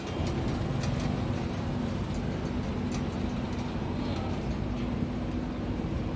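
Open-top double-decker tour bus on the move, heard from its upper deck: a steady low engine drone with road and traffic noise, and a few short rattles.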